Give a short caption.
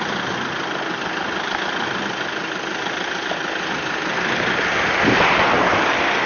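Fiat Ducato box van's engine running at idle, a steady hum.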